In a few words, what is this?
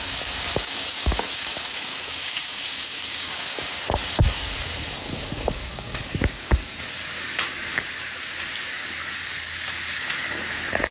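frying pan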